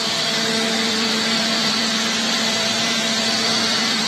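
Steady mechanical hum: a constant low tone with a few fainter higher tones above it and a light hiss, unchanging throughout.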